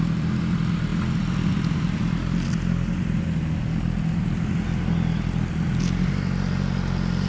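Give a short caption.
Motorcycle engine running at low speed.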